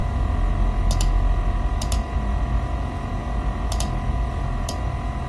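MSI GS65 laptop's cooling fan running faintly with a steady thin whine. Five short, sharp clicks come at uneven intervals over it, some of them doubled.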